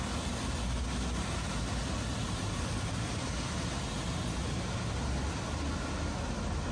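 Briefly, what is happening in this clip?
City road traffic.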